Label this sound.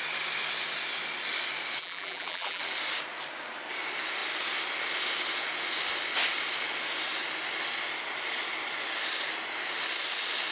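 spray can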